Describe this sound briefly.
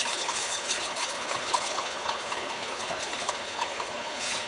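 Heard from inside the cab, a semi tractor pulling two pup trailers, rolling slowly: steady engine and road rumble with frequent light clicks and rattles.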